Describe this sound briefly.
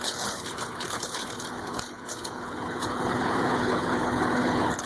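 Troy-Bilt CSV 060 chipper shredder's Briggs & Stratton 190cc engine running steadily.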